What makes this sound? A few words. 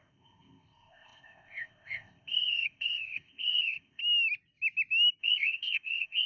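songbird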